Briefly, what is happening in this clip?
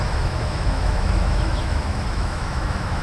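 Steady high chirring of insects, with a low steady rumble underneath and a few faint small clicks from hands working among engine-bay hoses.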